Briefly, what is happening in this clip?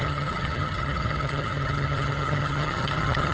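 Motorcycle engine running at a steady road speed, with wind rushing over the microphone.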